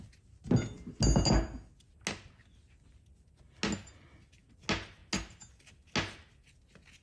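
Metal carburetor parts and hand tools clinking and knocking on a workbench as a Kohler Command twin's carburetor is taken apart. About a dozen separate sharp taps, with a quick run of them about a second in.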